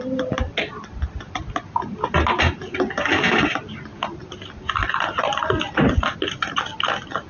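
Metal spoon clicking and scraping against a small plastic bowl while porridge powder is stirred with milk: a run of light, irregular clicks.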